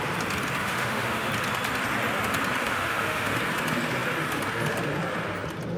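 OO-gauge model CrossCountry Voyager diesel unit running past through a station, a steady rushing noise.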